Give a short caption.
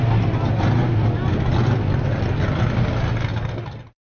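Strictly Stock race car engines running in a steady drone as the cars drive off the track after the heat.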